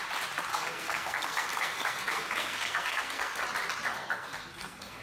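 Spectators applauding with many hands clapping, fading out toward the end.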